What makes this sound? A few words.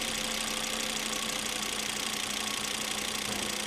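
car engine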